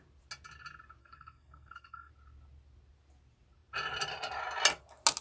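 Compass made of sphere magnets spinning on its big center ball on a marble surface, giving a faint fluttering ring like a spinning coin that dies away. A few seconds later comes a louder rolling scrape of the balls on the stone, then several sharp clicks of the metal magnet balls knocking together.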